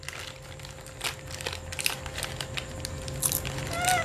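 A foil snack packet crinkling in irregular little crackles as a baby monkey paws and bites at it, over a faint steady hum. A short squeak comes near the end.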